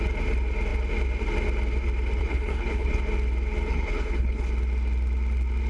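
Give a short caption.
Motorcycle riding at highway speed: a steady, loud low rumble of wind and road noise.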